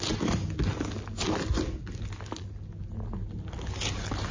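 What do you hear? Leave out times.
Hands squishing, kneading and stretching a thick white slime mixed with small colourful bits, making crackly, sticky squelching and tearing sounds. They come in irregular bursts with short quiet pauses between handlings.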